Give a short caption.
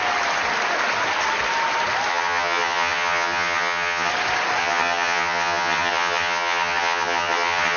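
A large audience applauding steadily, a dense even clatter of many hands.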